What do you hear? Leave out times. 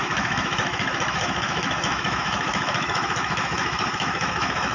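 A boat's engine running steadily, with a fast, even chugging.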